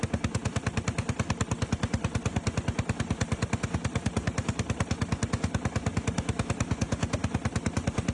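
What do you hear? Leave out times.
Pampa T01 tractor's single-cylinder two-stroke hot-bulb engine (a Lanz Bulldog design) running under way, a rapid, even stream of sharp exhaust beats from its upright stack.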